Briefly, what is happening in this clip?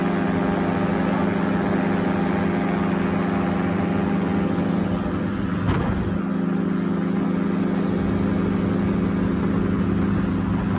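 Paramotor trike engine and propeller running at a steady drone in flight.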